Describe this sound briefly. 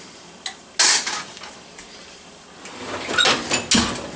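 A covered stainless steel pot being taken out of an oven and handled on the stovetop.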